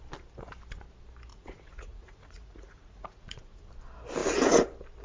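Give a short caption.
Close-miked slurping and chewing of thick Chinese glass noodles in spicy sauce.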